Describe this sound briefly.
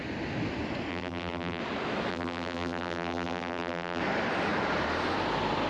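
Road and wind noise of a car driving along.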